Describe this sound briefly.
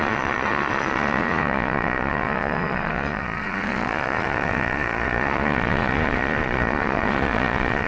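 Radio-controlled PT-19 model plane's engine running hard, heard from a camera mounted on the plane, under loud wind and propeller rush over the microphone.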